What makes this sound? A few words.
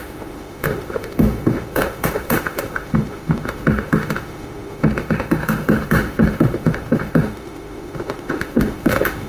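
ink pad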